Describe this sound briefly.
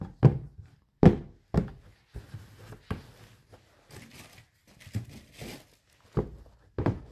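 Sneakers being handled and set down on a cardboard shoebox: a run of dull thumps.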